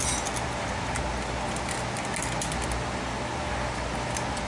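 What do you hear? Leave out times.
Small, irregular scratching and ticking as a pointed metal tool scrapes and picks across the solder side of a circuit board.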